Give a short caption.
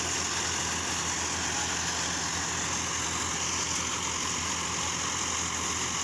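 Diesel tractor engine running steadily and loudly.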